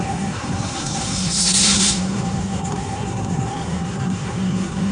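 Three-car Comeng electric train standing at the platform with a steady electric hum and a thin whine, and a burst of compressed-air hiss lasting under a second about one and a half seconds in, as its air brakes release before it pulls away.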